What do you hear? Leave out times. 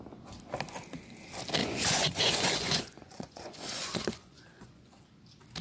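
Cardboard-and-plastic blister packaging of a Beyblade top handled, scraping and crinkling.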